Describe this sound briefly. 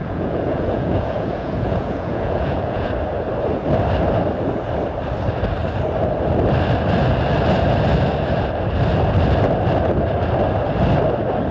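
Airbus A320's twin jet engines at takeoff thrust, a steady roar through the takeoff roll and climb-out, with strong crosswind buffeting the microphone.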